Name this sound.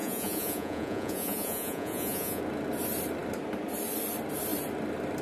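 airbrush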